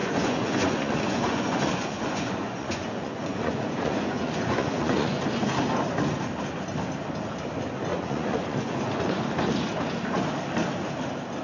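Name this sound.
freight train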